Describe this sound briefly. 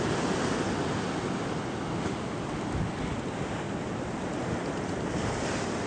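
Caribbean Sea surf breaking on rocks and a seawall: a continuous rush of waves that swells and eases, with wind buffeting the microphone.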